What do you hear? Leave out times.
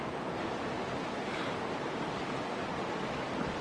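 Fast, shallow mountain river rushing over stones at a riffle, a steady even rush of water.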